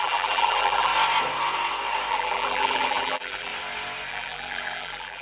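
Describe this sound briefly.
Milwaukee Hackzall cordless reciprocating saw cutting the steel of an off-road bumper.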